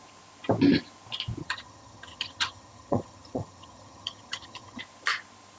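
Plastic Lego pieces being handled: scattered light clicks and taps, with a louder knock about half a second in.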